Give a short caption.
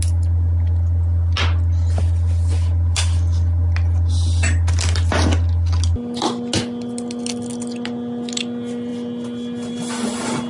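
Scattered light clicks and taps of small kitchen items such as a metal spoon and a jar handled on a countertop, over a steady low hum.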